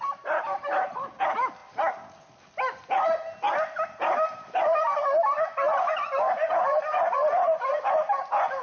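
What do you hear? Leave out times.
A pack of beagles baying and yelping as they run a rabbit's scent trail.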